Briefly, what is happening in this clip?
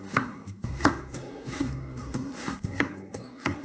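Kitchen knife chopping an onion on a bamboo cutting board.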